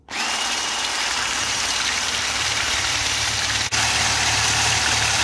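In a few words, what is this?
electric mixer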